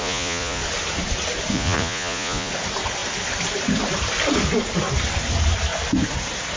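White plastic bucket dipped into the water over a boat's side and lifted out, water sloshing and splashing in and out of it, with a few sharper splashes in the second half.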